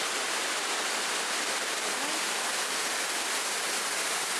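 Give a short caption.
Waterfall: a loud, steady, even rush of falling water.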